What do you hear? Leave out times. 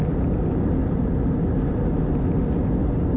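Cabin noise inside an Airbus A321 at takeoff: the jet engines run steadily at takeoff thrust with a low rumble through the airframe, during the takeoff roll and climb-out.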